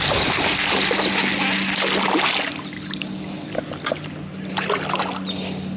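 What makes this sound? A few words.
fish splashing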